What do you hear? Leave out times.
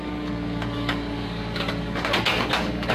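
Komatsu PC45 mini excavator's diesel engine running steadily under hydraulic load while digging, with repeated clanks and scrapes of the steel bucket and arm working in the soil.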